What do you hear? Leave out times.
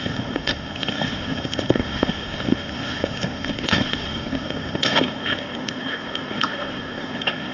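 A small kindling fire crackling, with sharp pops and clicks of split sticks.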